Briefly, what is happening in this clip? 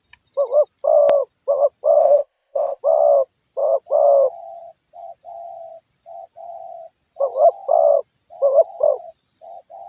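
Spotted dove cooing.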